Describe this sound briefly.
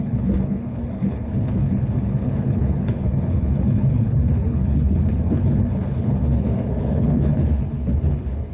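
Passenger train running, heard from inside the carriage.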